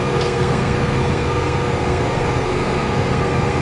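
Steady cockpit hum and whine of a Citation business jet on the ground with its engines idling, holding a few even tones over a low drone.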